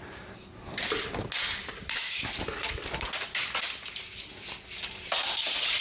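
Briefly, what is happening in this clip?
Handling noise from a metal tape measure and speaker wire being pulled off a spool: scattered sharp clicks and rattles.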